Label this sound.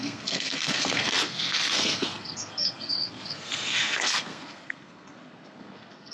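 fish splashing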